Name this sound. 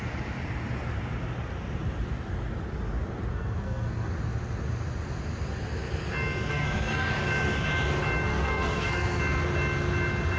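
crossing bell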